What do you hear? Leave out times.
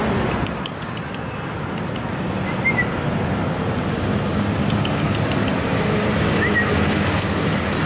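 Street traffic running steadily.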